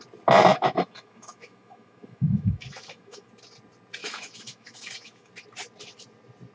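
Hands handling trading cards and their packaging: intermittent rustling and scraping, with a dull bump about two and a half seconds in.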